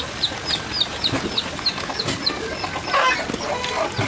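Chickens in the yard: a steady run of short, high peeps about three a second, with one louder clucking call about three seconds in.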